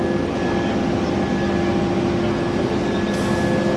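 Steady drone of hot forging line machinery, with the roller conveyor and ring rolling machine running and several steady hums over a rumble. A brief high hiss comes in about three seconds in.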